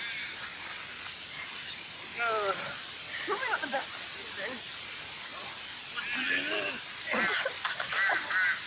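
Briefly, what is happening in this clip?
Human voices laughing and calling out without words.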